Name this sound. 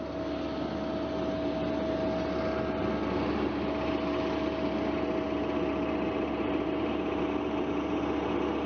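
excavator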